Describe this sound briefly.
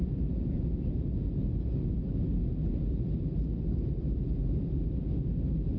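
Jet airliner cabin noise during the climb after take-off: a steady, deep rumble of engines and airflow.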